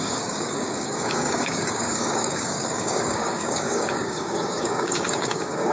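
Thin stream of water from a garden hose wand spattering onto wooden deck boards, a steady hiss. A few light ticks and splashes come in a cluster about four and a half seconds in.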